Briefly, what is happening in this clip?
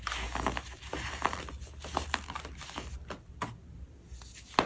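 Crumbly white powder blocks being crushed and crumbled: a dense run of crisp, crackling crunches.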